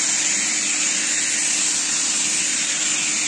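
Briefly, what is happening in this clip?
Paint spray gun spraying base coat: the rushing hiss of air and paint over the steady hum of the spray rig's air supply.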